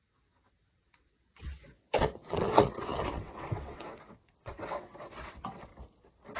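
Handling noise from a 3D-printed PLA helmet piece being moved and turned in the hands: irregular rubbing, scraping and knocking. It starts nearly one and a half seconds in, is loudest over the next two seconds, and trails off in shorter bursts.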